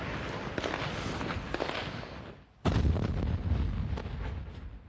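Battle sounds: a rapid, irregular crackle of gunshots over a rough noise, fading out just under three seconds in. Then, after an abrupt cut, a loud deep rumble with more shots.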